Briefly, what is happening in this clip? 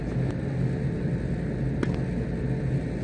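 Tennis balls struck by rackets in a doubles rally and serve: a series of sharp pops.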